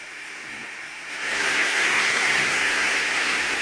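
Audience applauding: softer at first, then swelling to a steady, louder level a little over a second in.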